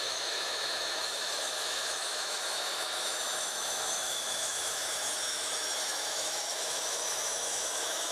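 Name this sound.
miter saw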